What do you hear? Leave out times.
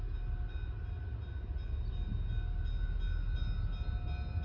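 Diesel locomotive of an EMD E5A streamliner (Burlington's "Silver Pilot") running as it rolls slowly past: a steady engine rumble that swells and eases, with a steady high whine held over it.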